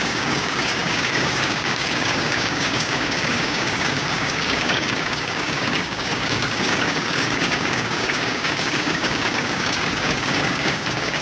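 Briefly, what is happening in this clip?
Rain falling steadily on a wet paved street and pavement, a dense even hiss of drops.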